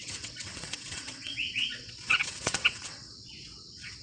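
Red-whiskered bulbul fluttering and hopping in its cage, wings flapping against the perch and bars, with a few short chirps about halfway through. A steady insect buzz runs behind.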